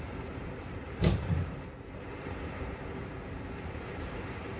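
Lightning detector beeping in high-pitched double beeps, three pairs, each pair signalling a lightning strike within 15 miles, over the steady hiss of heavy rain. A short, loud thump comes a little over a second in.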